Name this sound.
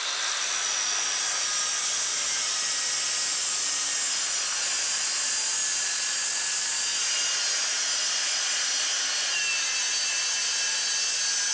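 miter saw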